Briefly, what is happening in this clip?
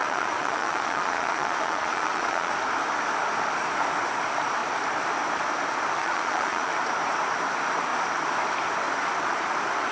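Creek water running steadily over a small low weir, a constant rushing with no breaks.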